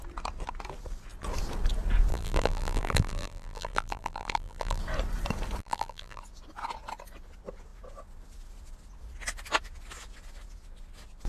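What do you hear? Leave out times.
Close-miked eating sounds: a spoon clicking and scraping in a plastic dessert cup, with lip smacks and chewing, a quick irregular run of small clicks.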